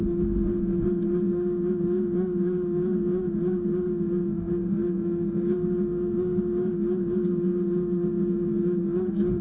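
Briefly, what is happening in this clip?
A vehicle on the move at a steady pace.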